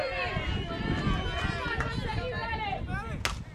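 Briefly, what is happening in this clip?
Several voices of players and spectators shouting and cheering over one another at a softball game, with wind rumbling on the microphone.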